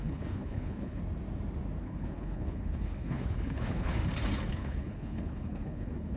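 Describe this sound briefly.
Inside a Scania N270UD double-decker bus under way: the five-cylinder diesel engine and road rumble run steadily.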